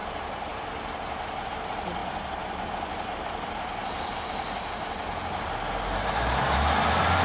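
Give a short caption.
Class 150 Sprinter diesel multiple unit pulling away.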